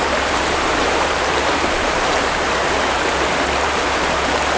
Cerezales del Condado, León, España - Puente del río Porma
El río Porma, desde el puente. Zoom H6, X/Y.